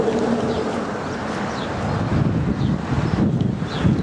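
Wind buffeting the camera microphone: a loud rumbling noise that grows stronger in gusts in the second half.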